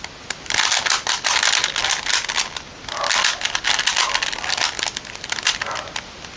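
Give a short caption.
Plastic speed cubes being turned fast by hand: dense runs of rapid clicking and clacking as the layers snap round.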